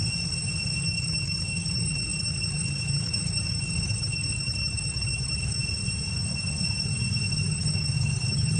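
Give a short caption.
A steady high-pitched whine that holds one pitch with overtones and does not change, over a low rumble.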